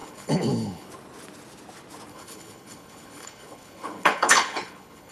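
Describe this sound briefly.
Intermittent clinks, knocks and scrapes of steel pedal-cluster parts and hand tools being handled on a concrete surface.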